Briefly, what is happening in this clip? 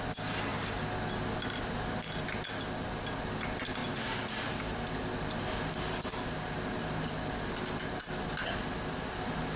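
Stainless steel rods being set by hand into the slots of a machined metal welding jig, with many light metallic clinks that ring briefly, over a steady low hum.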